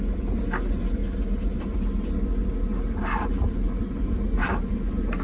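A few short scraping sounds as the orange plastic cap is worked off a Jetpower gas canister by hand, over a steady low hum.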